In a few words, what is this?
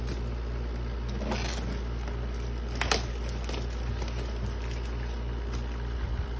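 plastic packaging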